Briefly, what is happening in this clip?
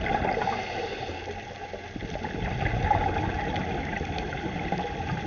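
A scuba diver breathing through a regulator underwater: a continuous gurgling of exhaled bubbles.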